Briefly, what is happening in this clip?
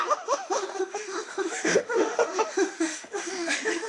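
People laughing, with many short high-pitched giggles and chuckles following one another.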